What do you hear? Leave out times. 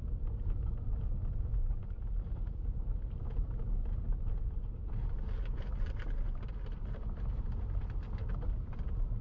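Car driving slowly, heard from inside the cabin: a steady low road rumble from the tyres and engine on a dirt-and-gravel country road.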